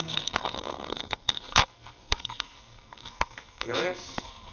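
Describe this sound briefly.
Handling noise on a handheld camera's microphone: scattered sharp clicks and knocks over a steady hiss as the camera is moved.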